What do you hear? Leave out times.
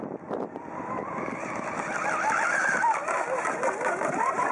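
Radio-controlled outrigger speedboat running at speed, its motor whine wavering up and down in pitch as the hull skips over choppy water.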